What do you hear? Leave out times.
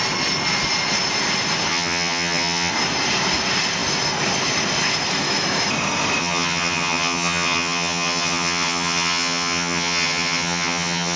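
F/A-18 Super Hornet twin jet engines whining steadily on the carrier catapult, with high turbine tones that slowly fall.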